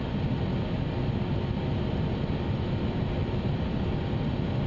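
Airliner cockpit noise on final approach: a steady, even rush of airflow, engines and ventilation, heaviest in the low range, with a faint steady hum.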